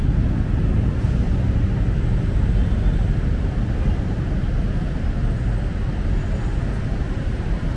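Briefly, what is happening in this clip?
Heavy city road traffic: a steady rumble of cars and motorbikes passing on a multi-lane avenue.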